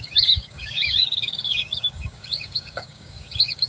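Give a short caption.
Lesser whistling ducks calling.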